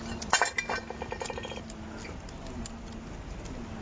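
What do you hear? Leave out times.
Metal clinks and clicks of a hand wrench and loose bolts being worked at a small motorcycle's front sprocket cover.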